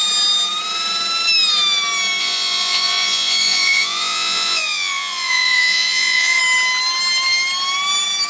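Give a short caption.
Bench-mounted circular saw running with a high whine as small hardwood strips are ripped through it. The pitch shifts up and down several times as the blade is loaded and freed.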